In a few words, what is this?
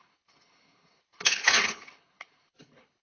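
hair clipper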